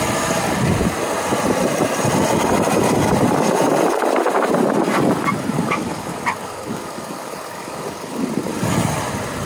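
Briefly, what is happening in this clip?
Volkswagen Amarok V6 pickup driving on a snow-covered road: its Kumho WinterCraft Ice WS31 winter tyres rolling through the snow along with the engine running.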